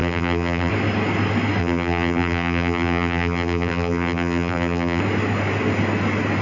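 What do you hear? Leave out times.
Steady mechanical hum and rushing noise of a running machine, unchanging throughout.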